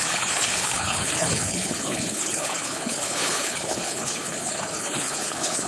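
Water running steadily during an elephant's bath, with faint voices in the background.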